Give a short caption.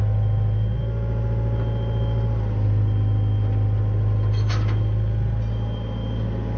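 Mini excavator engine running steadily, its pitch shifting as the hydraulics take load. Over it come short bursts of hammering from a hydraulic rock breaker driving a timber fence post.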